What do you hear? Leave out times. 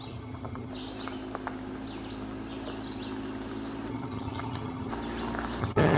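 Birds chirping over and over while a Kawasaki Mule Pro FXT side-by-side's three-cylinder engine hums in the distance, slowly growing louder as the vehicle approaches.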